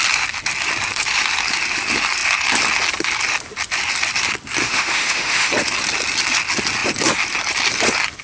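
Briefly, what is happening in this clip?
Hand-cranked coffee grinder crunching coffee beans, a steady gritty grinding broken by a few short pauses.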